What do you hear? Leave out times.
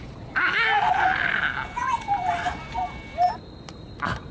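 Pitched calls in three bursts, each a string of quick rising-and-falling chirps.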